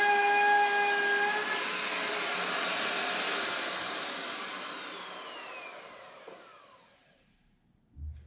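Handheld electric router with a top-bearing bit running loud, cutting the edge of a plywood frame. About three and a half seconds in it is switched off, and its whine falls steadily in pitch as the motor spins down over three or four seconds. A low thump comes near the end.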